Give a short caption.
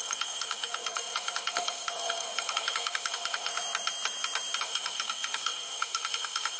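Small motor-driven mechanism running with a fast, steady rattle and a faint high whine, while the altimeter is driven through its range on the test bench.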